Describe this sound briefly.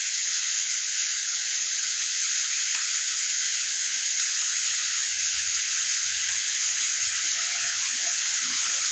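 Steady rain falling on a street, a continuous hiss that grows gradually louder as the downpour gets heavier.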